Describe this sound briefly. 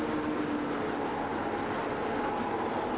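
Porsche engine heard from inside the cabin during hard track driving.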